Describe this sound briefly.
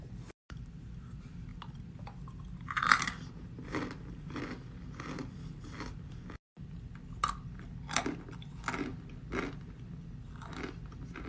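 A person biting and chewing chunks of cornstarch: irregular crisp crunches with a few louder bites, over a low steady hum.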